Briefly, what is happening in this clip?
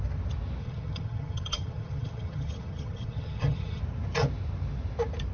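Scattered small clicks and ticks of a 2.5 mm hex driver working in cap head screws as they are tightened into a carbon fibre motor mount.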